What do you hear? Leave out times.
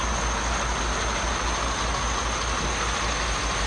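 Diesel engine of a MAN TGX 26.480 truck idling steadily.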